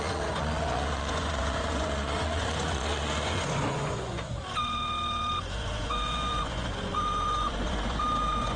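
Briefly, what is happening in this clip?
Diesel engine of a CAT 259D compact track loader running under load as the machine drives and turns, its pitch rising and falling.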